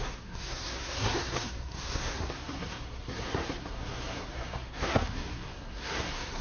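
Wind buffeting the microphone with a steady rumbling noise, broken by a few short knocks and rustles.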